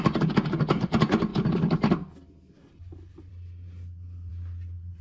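Low/reverse clutch housing being jiggled and rocked back and forth as it is pushed down into an aluminium 200-4R transmission case: rapid metal-on-metal rattling and clicking for about two seconds, as the housing works its way down to seat. It stops, and a faint steady low hum is left.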